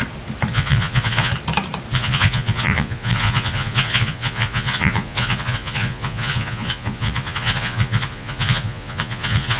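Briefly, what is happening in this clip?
Continuous typing on a Duck Jetfire mechanical keyboard fitted with lubed Cherry MX Vintage Black linear switches in a plastic plate: a rapid, steady run of key strokes.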